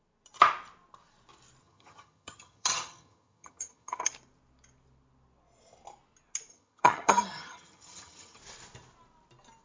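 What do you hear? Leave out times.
Kitchen knife cutting through celery stalks onto a cutting board.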